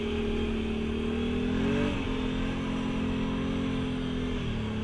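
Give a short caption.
ATV engine under way at a steady pitch.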